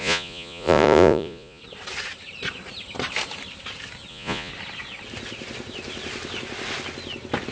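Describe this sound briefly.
Chickens and chicks peeping and clucking faintly.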